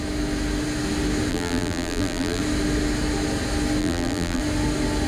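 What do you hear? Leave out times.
Mazak FH-4800 horizontal machining center running.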